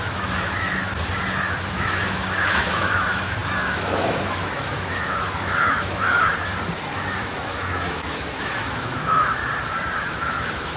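Repeated bird calls, coming again and again at irregular intervals, over a steady low hum.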